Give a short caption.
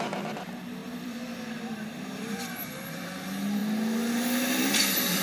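Modified street cars launching in drag races, their engines revving hard and climbing in pitch through the gears, with drops at each shift, and tyres squealing. This happens over several runs, one after another.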